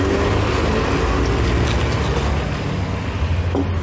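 Steady low rumble of motor traffic and engines running nearby, with a few faint clicks.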